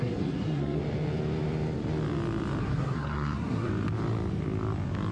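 Several racing ATV (quad) engines revving hard together. From about one and a half seconds in, nearer engines come up louder and slide up and down in pitch as the quads pass close by.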